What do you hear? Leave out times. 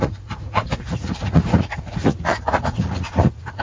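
Irregular soft taps and scuffs of hands working a silicone mold, popping out chocolate-topped peanut cookies, turning them over and pressing them back in. A faint steady low hum runs underneath.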